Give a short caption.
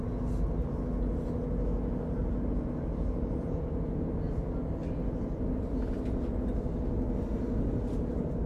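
Commuter train running at speed, heard from inside the carriage: a steady rumble of wheels on rails with a droning hum from the drive, and a few short clicks.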